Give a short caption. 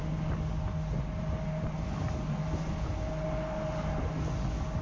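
Motorboat engine running steadily at high trolling speed, about 12 to 14 knots, with water rushing past the hull and wind buffeting the microphone.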